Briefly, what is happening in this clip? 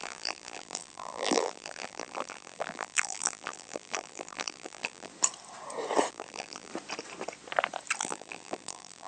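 Close-up eating: biting and chewing a nori-wrapped rice ball, with wet mouth clicks.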